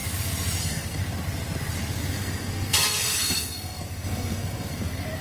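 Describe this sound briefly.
Amtrak stainless-steel passenger cars rolling past close by.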